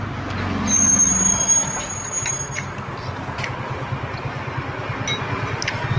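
Road traffic passing: a vehicle engine's low rumble swells about a second in, with a thin high whine for a couple of seconds. A few light clicks of chopsticks and a spoon against the bowls come through over it.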